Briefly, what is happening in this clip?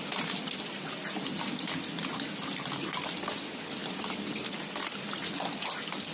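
Steady rain falling, with many sharp, close drop hits scattered through it.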